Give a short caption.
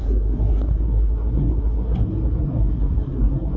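Steady low rumble of road and engine noise inside a moving vehicle's cabin.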